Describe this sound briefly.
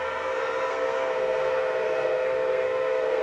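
Chime steam whistle of OP&E No. 19, a Baldwin 2-8-2 steam locomotive, blown for a road crossing.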